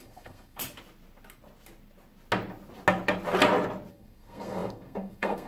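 Scattered clicks, knocks and scraping of hard objects being handled and set down, the busiest and loudest stretch about two and a half to three and a half seconds in.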